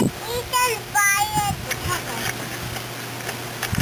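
Doberman puppies giving several short, high-pitched whines and squeals in the first two seconds, bending up and down in pitch; after that only a few faint clicks.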